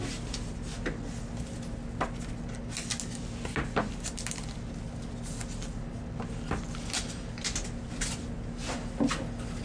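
A dozen or so faint, scattered clicks and taps of a trading card in a clear plastic holder being handled with nitrile-gloved hands and set down on a table, over a low steady hum.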